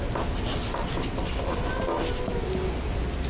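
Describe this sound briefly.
Fillet knife scraping and slicing along a pike fillet to take off the skin, over plastic cling wrap: a run of short, scratchy strokes.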